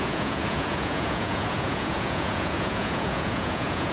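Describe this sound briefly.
Waterfall and the boulder-strewn stream below it rushing, a steady, unbroken sound of white water.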